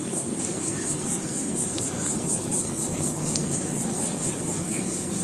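Insects chirring in the scrub: a faint, high-pitched, rapidly pulsing drone that runs on steadily, over a low, even background hum.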